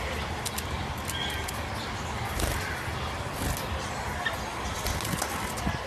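Gouldian finches in an aviary: a few faint, short chirps and scattered light clicks over steady low background noise.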